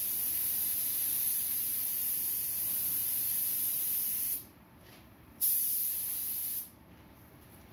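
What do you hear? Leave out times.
Paint spray booth's air system running, a steady hiss of moving air over a low rumble.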